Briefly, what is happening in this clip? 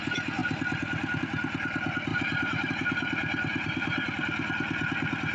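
Single-cylinder diesel engine of a two-wheel walking tractor running steadily, with even, rapid firing pulses.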